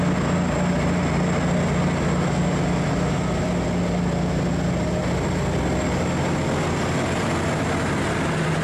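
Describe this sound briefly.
Korean diesel railcar running.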